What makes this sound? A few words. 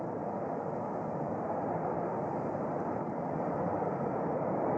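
jet airliner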